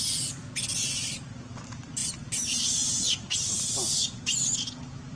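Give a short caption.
Young long-tailed macaque screaming in distress after being chased and bitten by a bigger monkey: a string of about six shrill, high screams.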